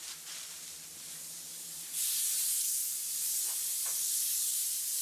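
Compressed air hissing steadily from a hand-held air gun on a hose, growing much louder about two seconds in as more air is let through.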